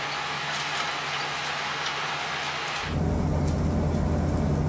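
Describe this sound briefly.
Fendt Vario 828 tractor engine and Lockwood potato harvester running steadily under load while digging potatoes: a low, even engine drone with machinery noise.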